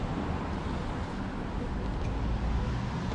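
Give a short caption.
City street traffic: a steady rumble of cars going by on the road.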